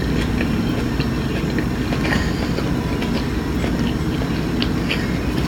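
A person chewing a mouthful of soft rice, chicken and vegetables: faint, scattered small mouth clicks over a low steady hum.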